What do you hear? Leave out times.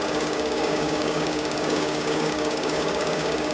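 Home-movie film projector running: a steady, rapid mechanical clatter from the film advance over a constant motor hum.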